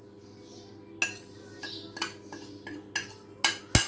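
Metal spoon tapping and scraping spices off a plate into a steel pot: a run of about eight light clinks, the loudest near the end.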